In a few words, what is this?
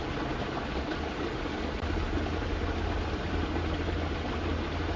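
creek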